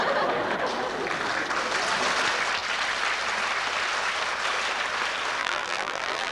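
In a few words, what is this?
audience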